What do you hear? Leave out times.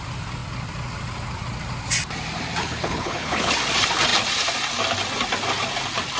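Diesel dump truck's engine running as it backs to the tipping point.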